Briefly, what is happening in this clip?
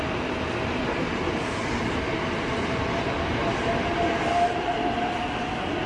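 KRL commuter electric train running past close by along the platform: a steady rush of wheel and body noise, with a motor whine that rises slowly in pitch as the train gathers speed.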